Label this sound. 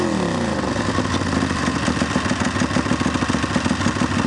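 lawnmower engine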